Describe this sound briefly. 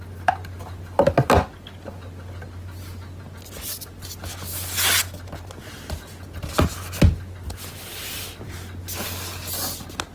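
Blu-ray collector's packaging being handled and opened: scattered clicks and knocks of cases and box.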